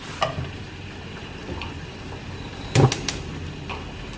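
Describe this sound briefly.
Bread toasting in a frying pan with a low, steady sizzle. A few sharp clicks and knocks.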